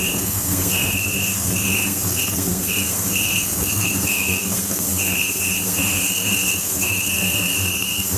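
Ultrasonic cleaning tank with 28 kHz and 72 kHz transducers running: a steady cavitation hiss with a high whistling tone that cuts in and out irregularly, over a low hum.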